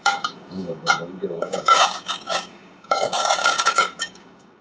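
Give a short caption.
A metal utensil clinking and scraping against cookware in irregular bursts.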